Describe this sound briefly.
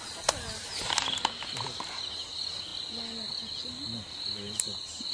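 Steady high-pitched insect chirring over grassland.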